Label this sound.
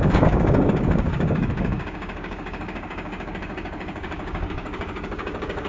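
tractor engine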